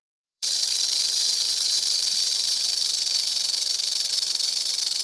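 Rattlesnake shaking its tail rattle: a steady, dry buzz that starts about half a second in.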